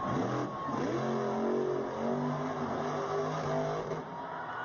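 Monster truck engine revving hard. The pitch dips and climbs in the first second, then holds at high revs, and breaks off a little after four seconds in.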